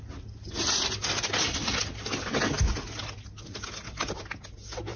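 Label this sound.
plastic wrap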